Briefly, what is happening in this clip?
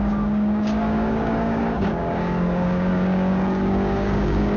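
Volkswagen Golf Mk7 GTI race car's turbocharged 2.0-litre four-cylinder at full throttle, heard from inside the cabin.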